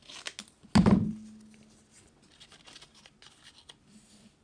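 Paper craft leaves being handled and sorted: light rustling and crinkling of paper, with one sharp thump about a second in.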